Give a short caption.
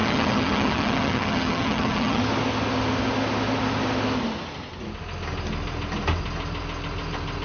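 Caterpillar 320L excavator's diesel engine running steadily, heard in several cuts at different engine speeds.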